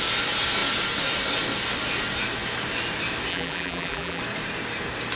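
Freshly roasted coffee beans pouring out of a US Roaster Corp drum roaster into its cooling tray and rattling as the rotating stirring arms sweep them over the perforated screen, with the machine's steady hum beneath. The rattle and hiss are loudest in the first couple of seconds as the batch drops out, then settle into steady stirring.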